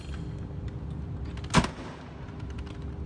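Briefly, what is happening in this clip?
Scattered plastic clicks and clatter from a handheld trip-unit tester being keyed and handled beside an air circuit breaker.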